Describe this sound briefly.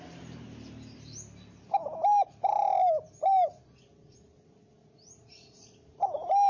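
Spotted dove cooing.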